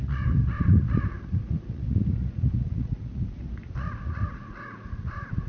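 A crow-family bird cawing in two runs of three or four harsh caws, the second run starting about four seconds in. Under it, a low irregular rumble of wind on the microphone.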